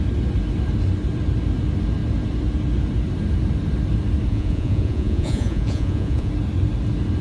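Boeing 737-800 cabin noise heard from a window seat on the approach: the CFM56 turbofans and airflow make a steady low rumble with a constant hum. There are two brief sharp noises a little past halfway.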